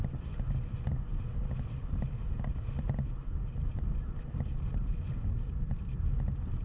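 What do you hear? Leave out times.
Wind buffeting the microphone of a camera riding on a fixed-gear bicycle at race speed.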